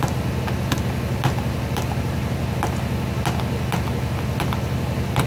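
Paper piercer being pushed through a plastic star piercing guide into silver foil cardstock on a piercing mat, one hole after another: short sharp ticks about two a second.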